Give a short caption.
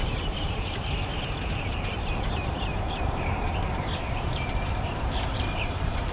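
Small birds chirping in quick, repeated high chirps over a low, steady background noise.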